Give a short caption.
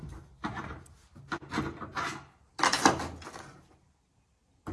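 Screwdriver worked in the trunk lock of a 1949 Chevy Fleetline, giving a quick string of metal knocks and rattles from the lock and trunk lid.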